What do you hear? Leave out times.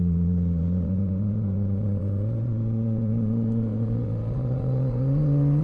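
Subaru WRX's turbocharged flat-four, heard from inside the cabin, running with its whole exhaust removed while pulling gently through the gears.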